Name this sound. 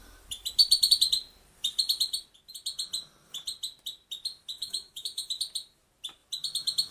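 goldfinch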